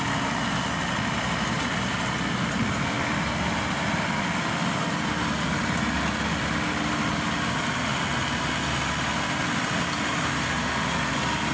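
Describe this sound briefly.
Maxxi Bimo Evo Xtreme rice combine harvester's diesel engine running steadily as the tracked machine crawls down loading ramps off a tow truck.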